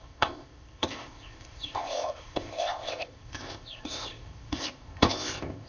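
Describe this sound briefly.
A metal spatula scrapes and clanks against a steel wok during stir-frying, in quick irregular strokes, over a light frying sizzle.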